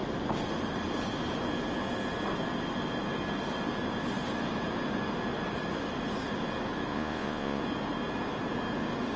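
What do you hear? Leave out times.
Railway noise on a station platform: a ScotRail Class 385 electric multiple unit running.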